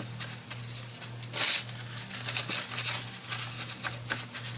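Paper towel patting and rubbing a raw whole chicken dry: soft rustles and dabs, with one louder rustle of the paper a little under two seconds in. A steady low hum runs underneath.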